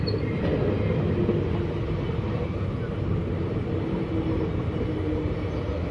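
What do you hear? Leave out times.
Indian Railways sleeper coaches rolling past close by: a steady rumble of wheels on the rails.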